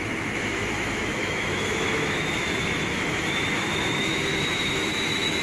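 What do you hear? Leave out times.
Steady machinery and diesel vehicle engine noise inside a ferry's enclosed vehicle deck, as trucks and a minibus drive along the deck and up the ramp.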